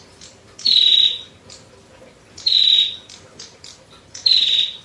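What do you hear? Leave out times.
Female prenjak (prinia) giving its 'ngetir' call.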